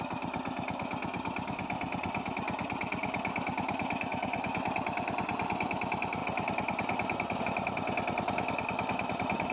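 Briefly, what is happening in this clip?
Kamco power tiller's single-cylinder diesel engine running steadily with a fast, even beat as its rotary tines till dry field soil.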